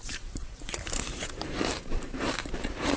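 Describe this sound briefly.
Soft shaved ice coated in powder being bitten and chewed close to a microphone.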